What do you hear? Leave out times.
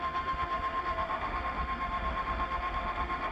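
Radio-controlled model tug's drive motor and Voith Schneider propeller gearing, heard through the hull, running with a steady whine of two tones over a low rumble.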